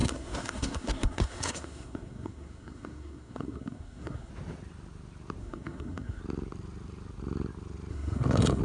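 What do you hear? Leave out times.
Domestic cat purring right at the microphone, with scattered sharp clicks and rubbing as its paws and face bump the phone.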